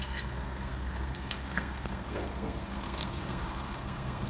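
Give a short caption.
Meat and vegetable skewers sizzling on a wire grate over glowing charcoal: a steady hiss broken by scattered sharp crackles and pops. A low steady hum runs underneath.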